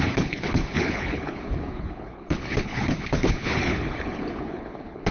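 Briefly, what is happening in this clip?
Aerial firework shells bursting in a professional display.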